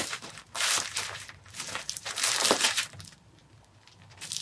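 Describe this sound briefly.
A cat biting, clutching and kicking a plush fish kicker toy.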